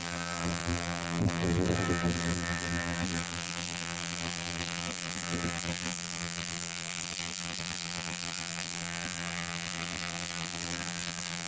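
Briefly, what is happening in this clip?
Canycom CMX 227 4WD ride-on brush cutter running steadily as its blade smashes through woody stems and willow scrub, with many sharp cracks and snaps. The engine note dips and recovers now and then as it takes the load.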